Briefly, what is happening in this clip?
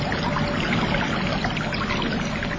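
Thin stream of water pouring from the broken jug of the bronze Girl with a Pitcher fountain and splashing onto its stone, a steady trickle that slowly fades.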